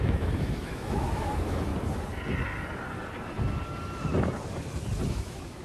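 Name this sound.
wind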